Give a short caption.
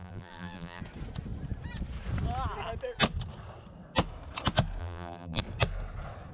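A large flock of snow geese calling overhead, a constant clamour of high honks.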